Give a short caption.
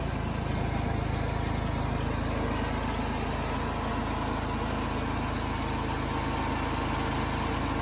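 Portable band sawmill running: its 15 hp Ducar engine runs steadily while the band blade saws through a board.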